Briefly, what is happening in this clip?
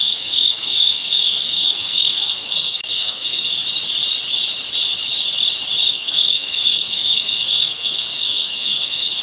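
Night chorus of crickets and other insects: a steady, fast-pulsing trill.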